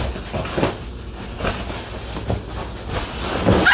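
Soft rustling and rubbing of a vinyl inflatable swim ring as it is handled and pulled down over the body, with one louder rub just before the end.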